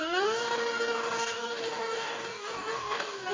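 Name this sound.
motorcycle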